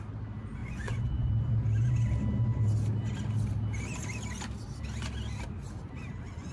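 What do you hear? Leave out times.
Element Enduro24 1/24-scale RC crawler's small motor and gears whining in short throttle bursts as it crawls over rocks.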